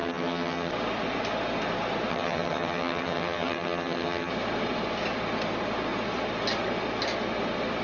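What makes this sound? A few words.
machinery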